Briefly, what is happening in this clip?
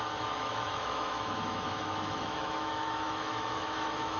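CNC router spindle with an end mill cutting a wooden workpiece turning in a small Sherline lathe: a steady, loud machine whine with several held tones over the noise of the cut and a pulsing low hum.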